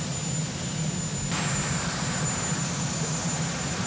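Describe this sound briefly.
Marine One, a Sikorsky VH-3D Sea King, running on the ground: steady turbine and rotor noise with a thin high turbine whine over a low drone.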